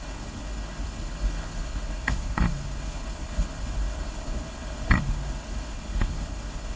Poznan, Mateckiego Street - trapped fly
a fly trapped itself in a bedside lamp